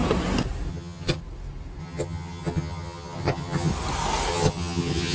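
A plastic under-dash trim cover being fitted back into place on a car: about four sharp clicks and knocks as it is pushed home, with some rustling, over a steady low rumble.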